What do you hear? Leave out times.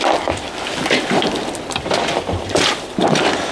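A metal shovel scraping and scooping wet mud mixed with broken pottery shards: a series of uneven scrapes and crunches.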